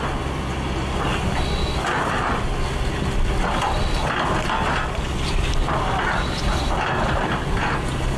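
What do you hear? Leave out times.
Shantui ME210LC-1 crawler excavator's diesel engine running steadily under load, with irregular rasping bursts over it as the bucket works the soil bank.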